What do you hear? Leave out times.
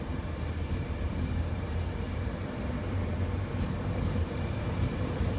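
An InterCity 225 train of Mk4 coaches rolling out along the platform.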